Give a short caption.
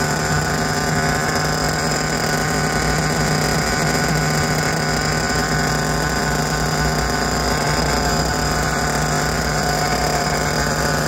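Nitro engine of a Kyosho Inferno NEO ST 3.0 RC buggy idling steadily.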